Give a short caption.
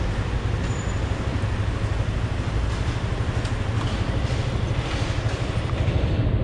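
A motorcycle engine idling and pulling away at low speed, a steady low engine note close to the bike-mounted camera.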